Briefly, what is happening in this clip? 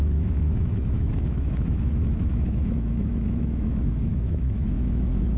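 Steady low rumble of a truck driving slowly over dirt farm tracks, picked up by a camera riding on its hood, with wind buffeting the microphone.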